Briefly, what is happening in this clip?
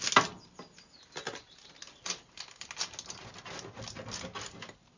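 Pizza cutter wheel rolling through a crisp-crusted pizza on a baking paper–lined metal tray: crunching and scraping with the baking paper crinkling and the wheel clicking against the tray.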